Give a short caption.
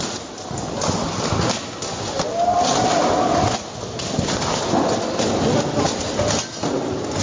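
Armoured melee: steel weapons and shields striking plate armour and helmets in a rapid, irregular run of metallic bangs and clanks, many fighters at once.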